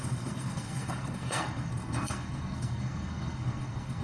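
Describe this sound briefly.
Metal parts and tools clinking and knocking as an electric scooter's front suspension is handled during repair.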